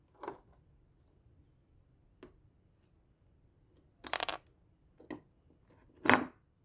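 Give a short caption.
Small metal parts of a rusty metal toy Colt 1911 being handled and taken apart by hand on a wooden workbench: a run of quick clicks and scrapes.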